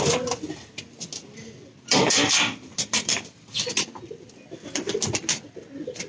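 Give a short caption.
Domestic pigeons cooing over and over, low-pitched, interrupted several times by short, loud clattering noises.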